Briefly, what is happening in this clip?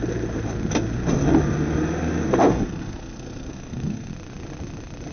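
Mitsubishi Pajero's engine revving as the 4x4 struggles for grip up a rocky slab, its wheels slipping.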